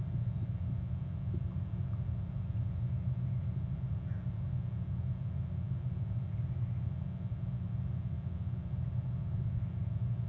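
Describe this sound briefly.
Steady low background rumble.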